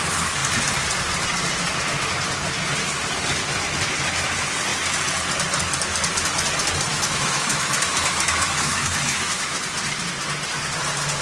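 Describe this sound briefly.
LEGO 12-volt electric train motors running and plastic wheels rolling over the track joints, a steady whirring rattle that swells and fades as the trains pass.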